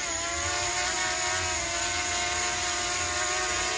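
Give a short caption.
Small quadcopter drone flying overhead: its propellers whine in a stack of tones that rise and fall as it changes speed, over a low wind rumble on the microphone.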